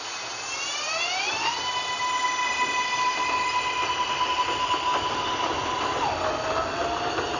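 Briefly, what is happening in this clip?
R142A subway train pulling out of an elevated station.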